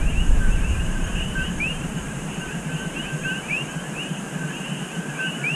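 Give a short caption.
Night chorus of coqui frogs.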